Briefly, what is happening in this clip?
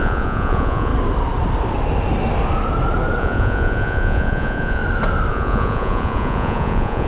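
An emergency vehicle's siren on a slow wail: the pitch rises, holds high.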